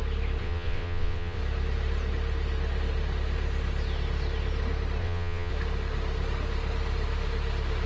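Narrowboat's diesel engine running steadily, a loud, even low hum with a constant tone above it.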